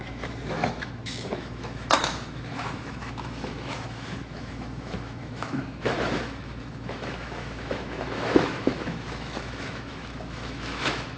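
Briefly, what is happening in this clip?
Packing tape on a cardboard box slit with a box cutter, the flaps pulled open, and plastic wrapping crinkling as wrapped parts are handled.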